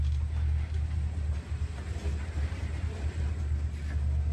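Herzog freight hopper cars rolling past close by: a steady low rumble of steel wheels on the rails.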